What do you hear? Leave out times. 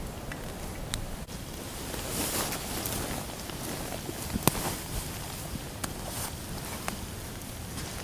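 Small wood-burning twig stove crackling quietly.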